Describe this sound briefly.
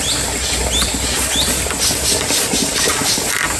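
Outdoor ambience with a steady hiss.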